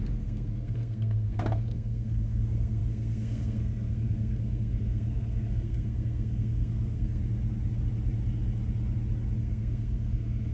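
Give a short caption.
Vehicle engine idling steadily, a low even hum heard from inside the cab.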